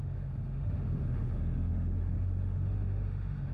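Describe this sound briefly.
Jeepney's diesel engine heard from inside the cab, loud and continuous.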